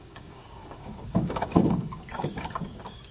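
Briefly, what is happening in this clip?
Knocks and thumps on an aluminum jon boat's hull and deck as a person moves and handles gear aboard.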